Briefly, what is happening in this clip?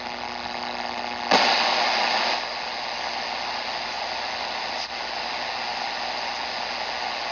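Philips D1835 portable radio on the shortwave band, hissing static from its speaker between stations, with a steady low hum underneath.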